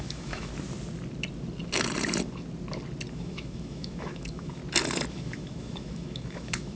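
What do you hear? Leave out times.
Red wine being sipped and worked around the mouth.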